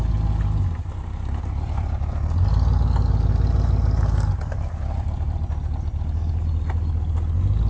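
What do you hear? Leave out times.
The motorhome's 440 V8 with a Thermo-Quad carburetor running.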